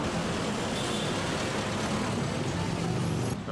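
Loud, steady city street traffic noise: vehicle engines and tyres passing on the road. A man's voice starts near the end.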